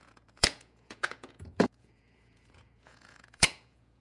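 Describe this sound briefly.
Side cutters snipping through hard plastic shock mounts.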